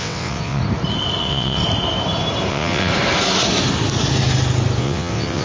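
Motor traffic going by on a road: a steady low rumble, with one vehicle swelling past near the middle. A thin, high, steady tone sounds briefly about half a second in.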